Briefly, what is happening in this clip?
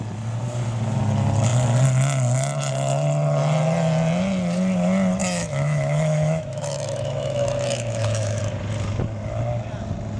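Autocross race car engines revving hard on a dirt track.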